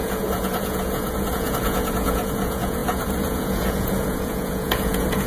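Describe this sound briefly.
A steady low mechanical hum with a faint held tone, broken by a few soft clicks.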